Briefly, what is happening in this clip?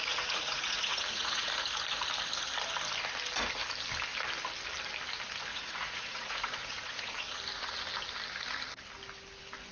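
Whole steamed chicken frying in hot oil in a frying pan.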